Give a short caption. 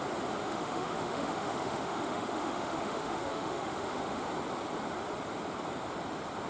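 Heavy surf: large waves breaking in a steady, continuous wash of water noise with no separate crashes standing out.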